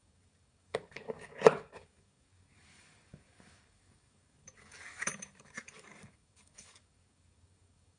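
Small steel lathe accessories handled and set down: a clatter of metal clicks and knocks about half a second in, with one sharp knock the loudest, then a second, lighter cluster of clinks and rustling around four and a half to five and a half seconds in.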